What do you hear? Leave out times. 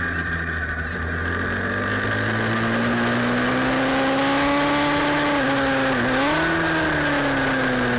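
Pit bike engine running hard on a lap, heard from an onboard camera, its pitch rising and falling with the throttle through the corners.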